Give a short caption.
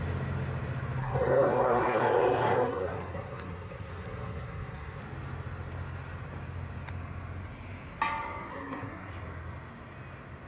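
Steady low rumble of a V/Line N-class diesel locomotive hauling its train away from a station.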